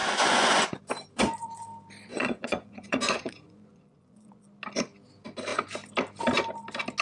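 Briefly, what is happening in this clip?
Hand file stroking over a clamped steel part, a run of separate scrapes.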